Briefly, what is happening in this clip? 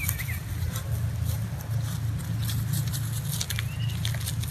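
Dachshunds digging and nosing in dry grass and soil: faint, irregular scratching and rustling, with a few brief high chirps.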